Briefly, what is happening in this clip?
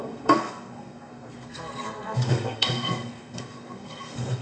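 Metal spoon clinking and scraping against a ceramic plate while food is scooped up, with a few sharp clinks.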